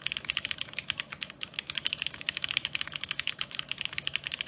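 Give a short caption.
Fast typing on a mechanical keyboard with a ceramic housing.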